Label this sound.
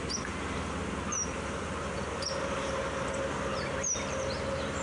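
bird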